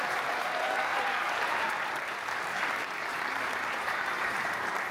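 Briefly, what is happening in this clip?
Audience applauding.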